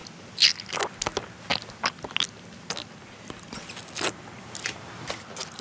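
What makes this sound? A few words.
mouth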